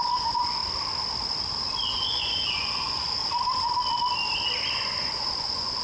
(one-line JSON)
{"title": "Hualong Ln., Yuchi Township - Bird and Frog sounds", "date": "2016-05-04 07:14:00", "description": "Bird sounds, Frog sounds\nZoom H2n MS+XY", "latitude": "23.93", "longitude": "120.89", "altitude": "725", "timezone": "Asia/Taipei"}